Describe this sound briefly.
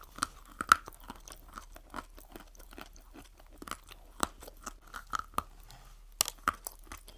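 Crunching and chewing of lumps of chalk and clay, a dense run of small sharp crunches with a few louder cracks, picked up close to the mouth.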